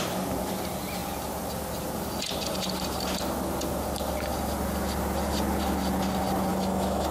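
Scattered light metal clicks and clinks as a thread-cleaning tap and its handle are fitted into the bushing of a ProMaxx Mikey extractor fixture on an LS cylinder head. A low steady hum comes up about two and a half seconds in and grows slowly louder.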